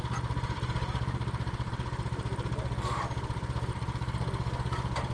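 Portable band sawmill's gas engine running steadily at an even idle, with a couple of light clicks about three and five seconds in.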